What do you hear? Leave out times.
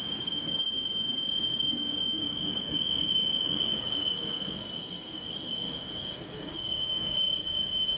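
Steel wheels of a Rhaetian Railway train squealing on a tight curve of the Bernina line: several high, steady squeal tones that shift in pitch now and then, over the rumble of the running gear.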